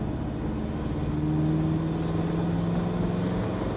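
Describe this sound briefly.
Turbocharged Subaru Forester with a large GT35 turbo and an automatic gearbox on the move.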